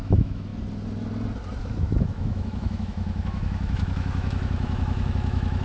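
Yamaha Ténéré 700 parallel-twin motorcycle engine running at low revs as the bike rides up slowly and comes to a stop, growing louder as it nears.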